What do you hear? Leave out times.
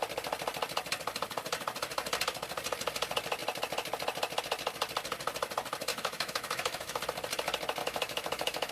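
iRobot Looj gutter-cleaning robot's motor and spinning auger giving a loud, fast-pulsing whir.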